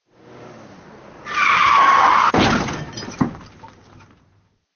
Slow down brake crash
break, car, crash, fast, handbrake